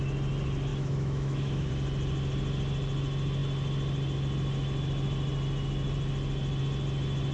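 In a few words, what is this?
helicopter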